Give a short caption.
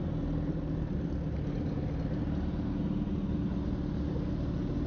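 Sport bike engines running at idle and low speed: the rider's own motorcycle rolling slowly with other motorcycles idling alongside, a steady engine note with no revving.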